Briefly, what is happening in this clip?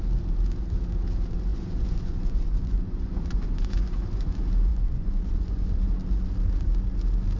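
Car cabin noise while driving in heavy rain: a steady low road and engine rumble with rain on the windscreen.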